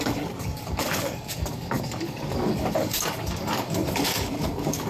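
Bowling pinsetter running through its cycle: a steady mechanical rumble with frequent irregular clanks, knocks and squeaks as the sweep clears the pins and the deck works.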